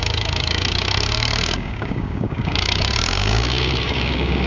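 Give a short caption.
Kubota tractor's diesel engine running under load as its front blade pushes and grades soil, the revs rising and falling a few times.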